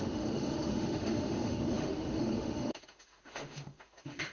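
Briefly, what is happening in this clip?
Handheld butane torch burning with a steady hiss as it is aimed at kindling, with a few faint cracks.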